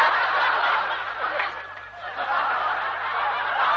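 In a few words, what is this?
audience laughter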